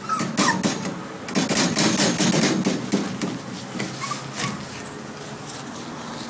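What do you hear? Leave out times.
Month-old bully puppies whimpering in high, wavering squeals.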